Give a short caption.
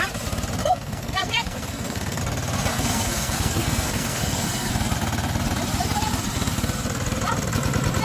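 Single-cylinder diesel engine of a walk-behind hand tractor running steadily with a fast, even chugging beat as it drags a disc plough through paddy mud.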